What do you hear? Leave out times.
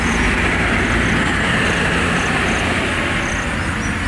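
A passing vehicle.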